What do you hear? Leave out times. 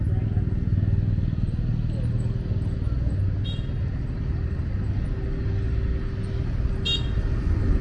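Busy street ambience.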